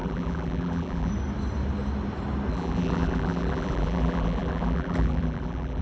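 A steady low engine rumble with a constant hum, like a diesel engine idling. Faint high-pitched squeals sound in the first half, and a single sharp click comes about four and a half seconds in.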